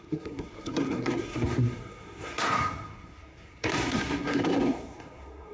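Thin vacuum-formed 2 mm acrylic sheet being handled and set down: a sharp knock with a brief ring about two and a half seconds in, then a second or so of rattling clatter.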